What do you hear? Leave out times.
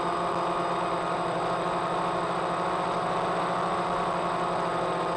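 DJI Phantom quadcopter's motors and propellers humming steadily at one pitch, heard from the camera on board the drone.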